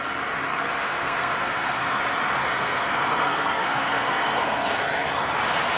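Handheld electric heat gun blowing a steady rush of hot air over wet acrylic pour paint.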